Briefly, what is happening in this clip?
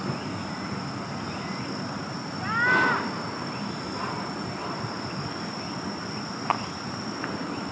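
Steady high-pitched insect trill, like a cricket's.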